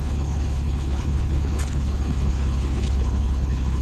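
Land Rover Discovery 4 engine running under load in a steady low drone as the SUV crawls up a steep dirt slope, with a few faint clicks over it.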